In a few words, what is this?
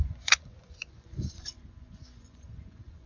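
footsteps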